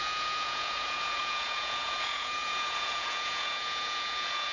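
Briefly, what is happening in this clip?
Hand-held rotary tool with a small abrasive cut-off wheel grinding the peened-over studs off a steel mirror back plate, to open up the worn ball-and-socket joint.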